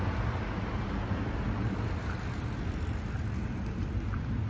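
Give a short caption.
Steady city outdoor noise: an even low rumble of road traffic.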